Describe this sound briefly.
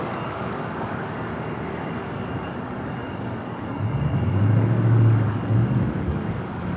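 Street traffic: steady road noise from passing cars.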